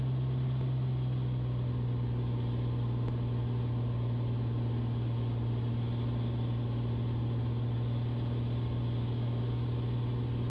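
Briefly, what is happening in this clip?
Single-engine light airplane's piston engine and propeller droning steadily, heard inside the cockpit.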